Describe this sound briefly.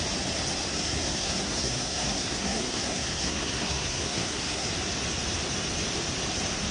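Waterfall pouring over rock and crashing into the pool below, heard close: a loud, steady rushing hiss with no break.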